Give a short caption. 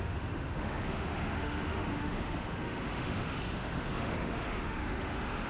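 Busy street ambience: a steady low rumble of traffic, with no breaks.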